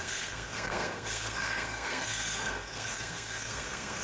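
Oxy-acetylene cutting torch blasting its jet through red-hot rusted steel bumper brackets: a steady hiss with one sharp pop about a second in, the popping typical of cutting rusted metal.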